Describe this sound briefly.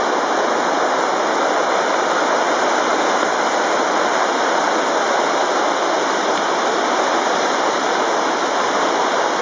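The glacier-fed Carbon River raging in a steady, unbroken rush of fast water over its rocky bed.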